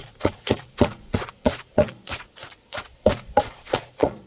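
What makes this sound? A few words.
knife chopping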